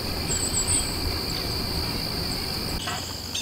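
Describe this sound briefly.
Wilderness ambience.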